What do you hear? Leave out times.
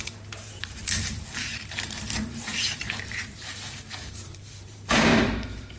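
A knife scraping along the skin of a seer fish in quick scratchy strokes.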